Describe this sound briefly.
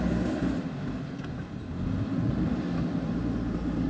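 JCB 3DX backhoe loader's diesel engine running steadily as the machine works the soil.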